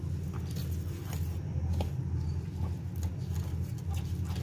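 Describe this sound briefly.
Metal spoon stirring and scraping wet coarse gram flour into a thick batter in a steel bowl: irregular soft scrapes and small clicks against the bowl.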